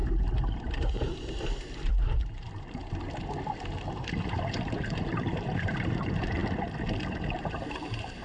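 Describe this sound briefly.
Muffled underwater water noise heard through an underwater camera housing.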